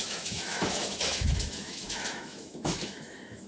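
Household handling sounds: a door swung shut with one dull, low thump about halfway through, and a few light sharp knocks before and after it as a cardboard box is handled.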